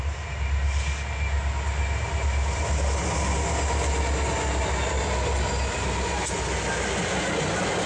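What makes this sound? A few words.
freight train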